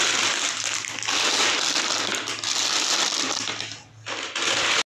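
Plastic snack packets crinkling and rustling as they are pushed and packed into a plastic basket, in three spells. The sound cuts off abruptly just before the end.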